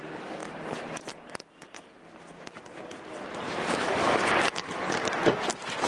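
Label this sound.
footsteps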